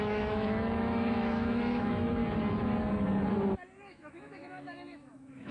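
A touring race car's engine running hard at high revs on the circuit, a steady high engine note. It cuts off abruptly about three and a half seconds in, leaving faint voices in the background.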